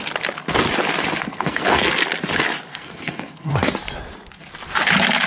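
Rummaging through scrap and debris: several bursts of crinkling, rustling and clattering, full of small clicks.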